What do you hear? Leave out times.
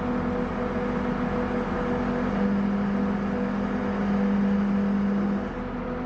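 Diesel engine of the lifting machine running steadily.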